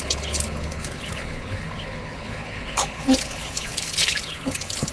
Chef Lieu, Aillon-le-Jeune, France - Robinet
Jour de canicule à Aillon-le-jeune le goudron de la route est fondu. Bruits de robinet du bassin public.